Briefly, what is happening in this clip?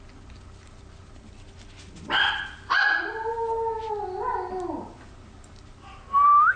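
A six-week-old puppy yapping and whining in several bouts.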